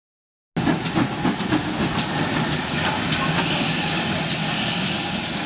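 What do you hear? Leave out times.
GWR Prairie tank steam locomotive 5199 working past.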